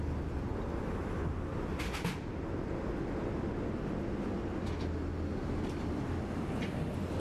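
Steady low rumble of the box truck's engine idling, with a quick cluster of light clacks about two seconds in and a few fainter ticks later.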